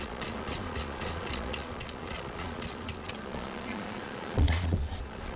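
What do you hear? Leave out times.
Light, irregular metallic clicks from a screw and small parts being worked by hand on a laser engraver's aluminium frame.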